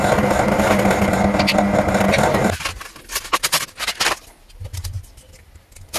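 A power tool's electric motor running steadily with a constant hum, stopping abruptly about two and a half seconds in, followed by a series of light knocks and clicks from wooden parts being handled.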